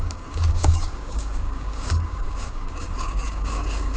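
Coloured pencil scratching on paper in short sketching strokes, over a low steady hum.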